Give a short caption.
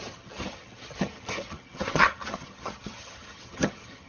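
Laundry basket being handled: a scattered series of light knocks, taps and rustles.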